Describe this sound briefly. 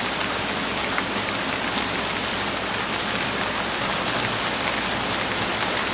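Steady rain falling on wet pavement: an even hiss with faint scattered ticks of drops.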